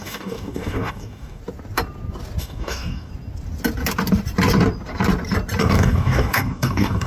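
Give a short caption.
Camp gear being handled and packed away.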